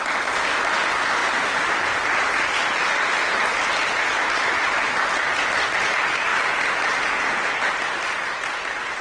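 Audience applauding. It breaks out suddenly, holds steady, and tapers off over the last few seconds.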